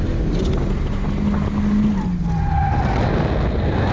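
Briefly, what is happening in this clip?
Nissan S13's turbocharged SR20DET four-cylinder heard from inside the cabin.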